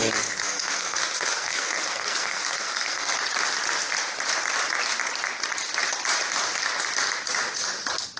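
Audience applauding as the orchestra's last chord dies away, the clapping dense and even, then falling off near the end.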